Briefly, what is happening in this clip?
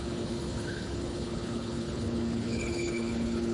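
Hydraulic scrap metal baler running: a steady drone of its electric motor and hydraulic pump, with a low two-note hum over a rumble.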